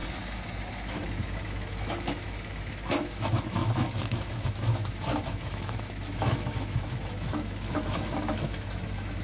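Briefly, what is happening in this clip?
Backhoe loader and tractor diesel engines running steadily, with the backhoe's bucket digging into hard, stony soil and rocks clattering as the load is dumped into the steel trolley.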